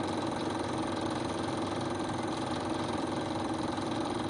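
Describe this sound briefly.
Film projector running: a steady mechanical whirr and clatter that does not change.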